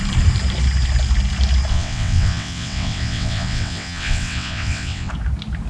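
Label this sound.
coolant flow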